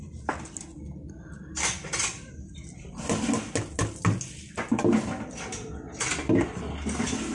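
A bowl of small dark seeds tipped out onto a woven bamboo tray. The bowl knocks and scrapes against the tray several times as the seeds spill out.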